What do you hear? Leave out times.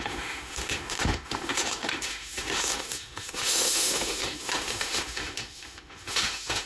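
Crinkling and crackling of the thin plastic protective film as it is peeled off the back of a new iPad Pro.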